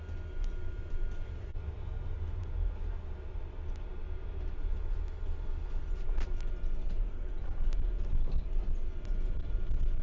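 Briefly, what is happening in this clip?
Moving double-decker bus heard from inside.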